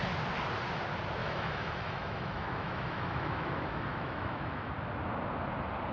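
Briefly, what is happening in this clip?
Airbus A330's twin jet engines at takeoff thrust as the airliner lifts off and climbs away.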